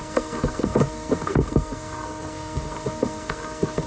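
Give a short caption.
Computer keyboard typing in short bursts of keystrokes, over a steady hum.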